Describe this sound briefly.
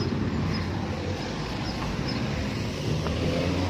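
Steady outdoor background noise with a low rumble, as of street traffic, and faint short high chirps repeating through it.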